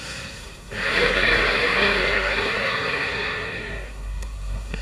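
A woman's long, audible breath, starting about a second in and fading away over about three seconds, with a fainter breath just before it.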